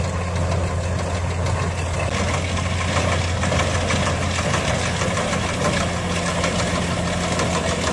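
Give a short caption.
Kubota rice combine harvester running steadily as it cuts and threshes rice: a continuous diesel engine hum with the clatter of the machinery.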